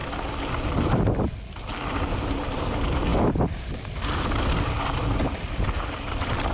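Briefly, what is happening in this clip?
Wind buffeting a moving camera's microphone during a fast mountain-bike descent, mixed with tyres rolling over a loose dirt trail.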